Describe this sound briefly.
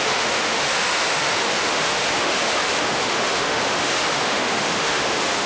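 Loud, steady rush of wind buffeting the camera microphone, mixed with the tyre and road noise of a car at highway speed.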